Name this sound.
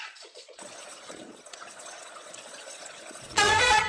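water splash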